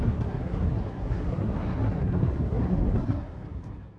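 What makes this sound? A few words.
wind noise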